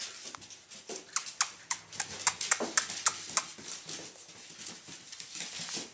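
Irish Jack Russell Terrier puppy playing with a tennis ball: a quick run of short, sharp clicks and squeaks between about one and a half and three and a half seconds in, loudest around two and a half seconds in.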